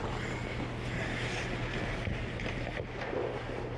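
Ice skate blades gliding and scraping on rink ice over a steady low hum, with two sharp knocks about two and three seconds in.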